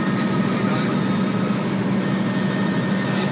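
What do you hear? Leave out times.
Helicopter in flight, heard from inside the cabin: a loud, steady drone of engine and rotor noise with a low hum.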